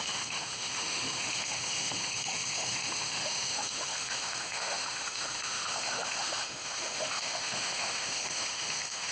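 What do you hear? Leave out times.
Running water trickling steadily, with a few scattered clicks.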